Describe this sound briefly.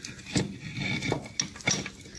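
Steel gears, shafts and the shift fork rod of a Triumph four-speed gearbox clicking and clinking against each other and the case as they are worked into place by hand.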